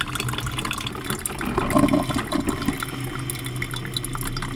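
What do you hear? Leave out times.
Mr. Coffee drip coffee maker brewing: coffee trickling and dripping into the glass carafe, with many small pops and clicks over a low steady hum.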